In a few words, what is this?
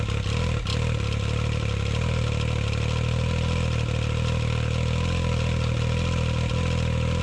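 UTV engine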